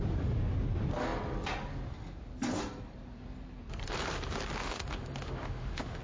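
Stainless steel pans and lid of a homemade charcoal smoker grill clinking and knocking as they are handled, with a sharp knock about two and a half seconds in. After that comes a steady rushing noise with scattered small ticks.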